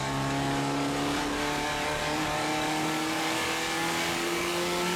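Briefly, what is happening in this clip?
Porsche 944 Spec race car's four-cylinder engine heard from inside the cabin at racing speed.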